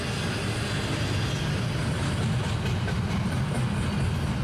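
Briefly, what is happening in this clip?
Double-stack intermodal freight train's well cars rolling past, a steady loud rumble of steel wheels on rail.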